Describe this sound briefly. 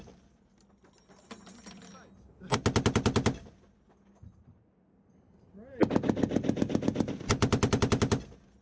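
Browning M2 .50 caliber heavy machine gun firing about ten short bursts of rapid shots.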